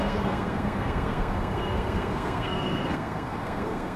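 Vehicle reversing alarm beeping, plausibly from a tractor with a hydraulic boom arm: a high half-second beep a little under once a second, getting louder, over a low engine hum. The beeping stops about three seconds in.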